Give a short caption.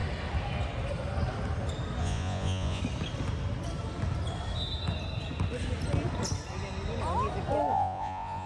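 Basketballs bouncing on a hardwood gym floor during play, over a steady background of voices from players and spectators, echoing in a large hall.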